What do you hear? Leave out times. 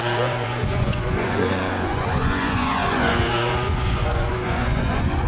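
Control-line stunt model plane's small engine buzzing as it circles, its pitch rising and falling in repeated sweeps as the plane swings past and loops through its manoeuvres.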